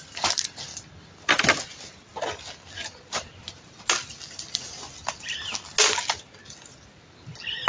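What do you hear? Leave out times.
Dry wooden branches cracking and snapping as they are broken by hand.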